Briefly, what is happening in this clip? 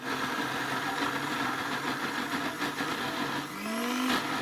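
Electric countertop blender motor running at speed, puréeing boiled chicken into wet cat food.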